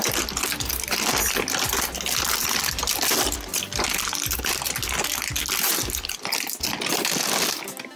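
Thick clear plastic bag crinkling and rustling as a large bagged toy piece is handled and lifted out of a cardboard box, easing off near the end.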